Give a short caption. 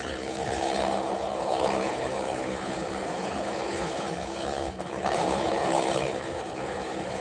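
Motorcycle and car engines revving without a break as they ride round the wall of a well-of-death drum. The pitch rises and falls as they circle.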